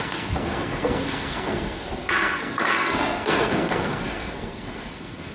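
Knocks and thumps on a wooden stage as people walk off and stage furniture is moved, with three sharp knocks about halfway through, the last the loudest.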